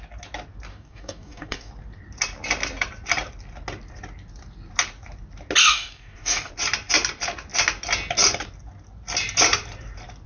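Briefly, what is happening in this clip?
Dog eating dry kibble from a stainless steel bowl: irregular bursts of crunching, with the metal bowl clinking and scraping on the tile floor as it is nosed around.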